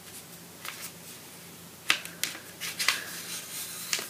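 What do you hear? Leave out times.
A sheet of paper being handled and creased by hand: faint rustling.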